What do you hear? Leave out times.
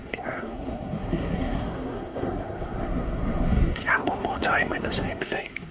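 A soft-bristled brush stroked over a foam microphone windscreen.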